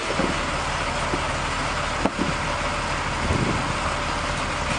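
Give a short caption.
Steady running-engine noise of ground equipment, with a few short knocks and clicks scattered through it.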